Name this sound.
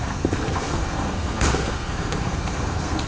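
click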